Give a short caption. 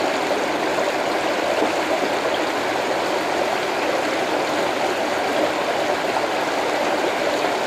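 A brook running steadily: an even, unbroken rush of flowing water.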